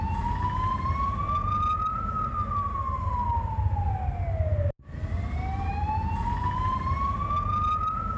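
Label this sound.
siren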